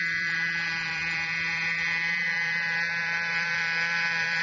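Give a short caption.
Small two-stroke gasoline engine of a radio-controlled helicopter running steadily with a high, even buzz at a constant pitch while the helicopter sits on the ground.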